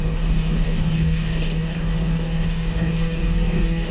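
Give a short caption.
Onboard sound of a Honda Fit's 1.5-litre four-cylinder engine running hard at steady high revs on track, over heavy wind and road noise.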